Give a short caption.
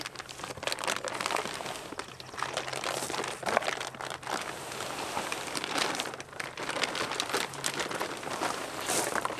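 Plastic wrapping and cardboard box crinkling and rustling as a plastic-wrapped roll of electric fence netting is worked out of its box and lifted.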